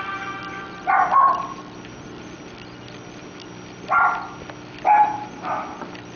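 A dog barking: two quick barks about half a second in, then three more single barks spread over the last few seconds.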